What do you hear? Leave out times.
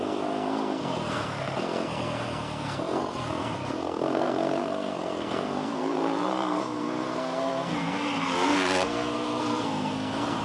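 Motocross dirt bike engine heard from the bike itself while riding the track, revving up and down with the throttle and gear changes.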